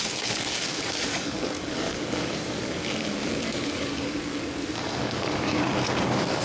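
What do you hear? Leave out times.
Mountain bike tyres rolling through dry fallen leaves, a loud rustling crunch that swells as two riders pass close.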